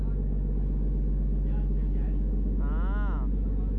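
Steady drone of a wooden fishing trawler's inboard diesel engine running under way, with a brief voice sound about three seconds in.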